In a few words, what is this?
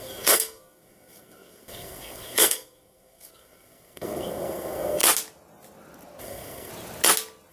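air rifle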